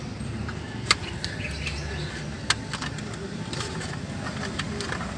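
A few sharp plastic clicks and taps, spread out, as the aircon vent louver is worked loose from an Isuzu Crosswind's dashboard vent panel by hand. Under them is a low steady hum.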